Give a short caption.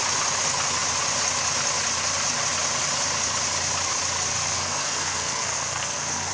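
A 1971 Chevrolet C-10 pickup's 250 cubic-inch inline-six engine idling steadily.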